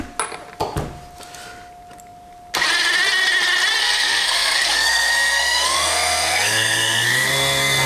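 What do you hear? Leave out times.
Cordless drill spinning a small supercharger by its pulley, with the drill motor and supercharger rotors whining.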